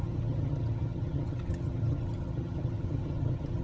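Steady low hum of a parked car's engine idling, heard from inside the cabin.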